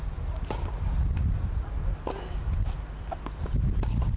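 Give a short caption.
Tennis rally.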